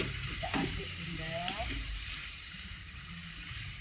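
Chopped vegetables sizzling in a nonstick frying pan as a wooden spatula stirs them, with a steady hiss and a few knocks and scrapes of the spatula against the pan.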